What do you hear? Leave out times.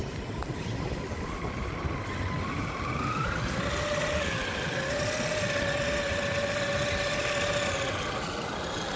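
Radio-controlled cars driving, their motors whining in pitches that rise and fall with the throttle, over a steady rough noise.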